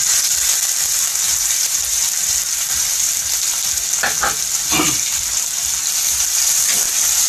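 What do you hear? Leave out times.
Garlic and sliced onions sizzling in hot oil in a non-stick frying pan.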